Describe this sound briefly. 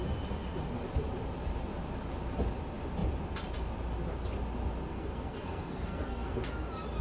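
Enshu Railway 2000 series electric train heard from inside the front car, rolling slowly along a station platform with a steady low rumble.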